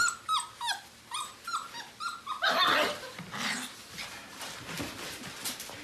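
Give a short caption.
Five-week-old Portuguese Water Dog puppies yelping and whining as they play.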